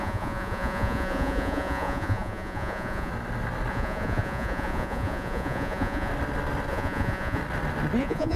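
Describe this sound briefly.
125 cc single-cylinder motorcycles accelerating hard from a standing start in a drag race.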